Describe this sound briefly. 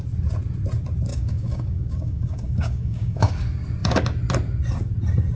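Hand screwdriver turning screws into a plastic motorcycle airbox lid: small scattered clicks and scratches.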